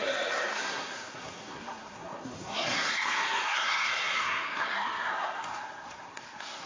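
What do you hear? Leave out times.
High-pitched shouting voices echoing in a sports hall during a children's karate bout.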